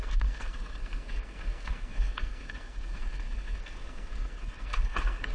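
Mountain bike clattering down a rocky trail: tyres crunching over loose stones with frequent sharp knocks and rattles from the bike, over a steady low rumble. One heavier knock comes about half a second in.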